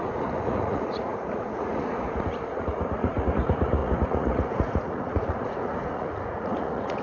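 Steady rushing noise of the flooded Amu Darya river and wind, with a run of low gusts buffeting the microphone in the middle.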